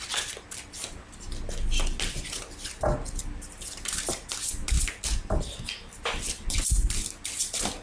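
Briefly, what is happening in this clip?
A deck of oracle cards being shuffled by hand: a continuous run of quick papery clicks and rustles, with a few louder taps of cards along the way.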